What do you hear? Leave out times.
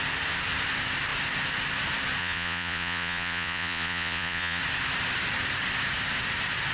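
Steady workshop background noise.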